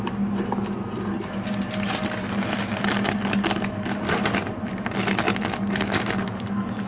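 Wire whisk scraping and clinking against a glass bowl as it stirs a dry, crumbly flour mixture, with quick repeated strokes through the middle few seconds. A steady low hum runs underneath.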